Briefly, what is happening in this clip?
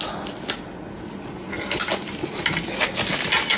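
Plastic shrink-wrap being opened on a Pokémon card tin.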